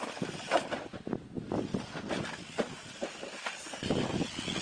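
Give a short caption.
Radio-controlled rock crawler driving over loose wooden boards.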